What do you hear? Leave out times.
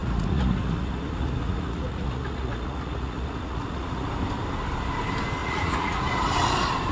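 Steady street-traffic noise.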